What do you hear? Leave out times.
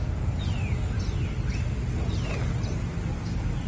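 Birds calling outdoors.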